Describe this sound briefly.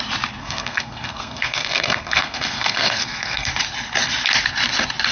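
Paper being folded and creased by hand for origami: an irregular run of crinkles and sharp crackling ticks as the folds are worked and pressed down.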